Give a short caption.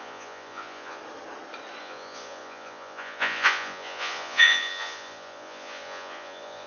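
Small bowls of sauce ingredients knocked and scraped against a small nonstick saucepan as they are emptied into it: scattered clinks and knocks.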